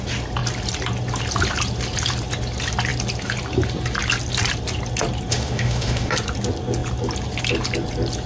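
Sliced flank steak in a thin soy-and-hoisin sauce bubbling in a nonstick pan while a wooden spatula stirs it: scattered wet pops and clicks, fairly quiet.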